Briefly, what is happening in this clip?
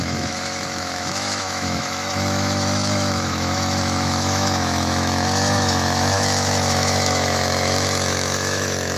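Small petrol engine of a walk-behind power weeder running under load as it tills between crop rows, its speed rising and falling as it works.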